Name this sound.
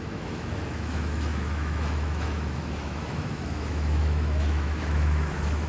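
diesel locomotive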